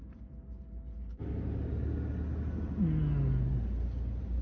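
A truck driving past outside the car, heard from inside the cabin: a low engine rumble that starts suddenly and swells, its engine tone falling in pitch about three seconds in as it passes.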